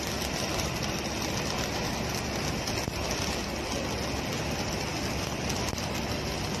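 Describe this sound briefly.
Stick welding (shielded metal arc) arc crackling and sizzling steadily as the electrode burns along a vertical seam on steel plate, without a break.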